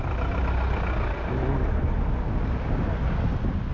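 Dense road traffic close by: motor vehicle engines running, with a steady low rumble.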